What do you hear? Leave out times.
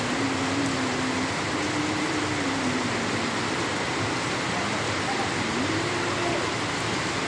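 Steady heavy rain falling on coconut palm fronds and a clay-tile roof, an even rushing hiss.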